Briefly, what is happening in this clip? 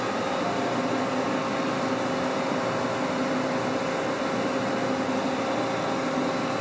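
Doosan Puma V550 CNC vertical turning center running under coolant: a steady machine hum with the hiss of coolant spray inside the enclosure.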